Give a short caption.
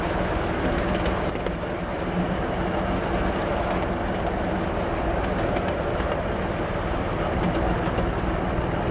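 Miniature railway carriages running along 7¼ inch gauge track: a steady rumble of steel wheels on the rails.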